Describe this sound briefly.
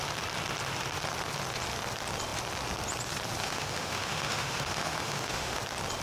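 Light rain pattering steadily on leaves and pine needles: an even hiss scattered with many small drop ticks.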